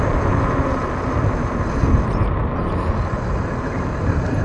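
Steady rushing of wind buffeting the microphone, with tyre rumble from an e-bike riding along pavement.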